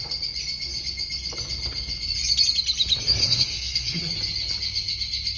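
Many caged lovebirds chattering together in a dense, steady high-pitched twitter, with a louder flurry of calls about two and a half seconds in.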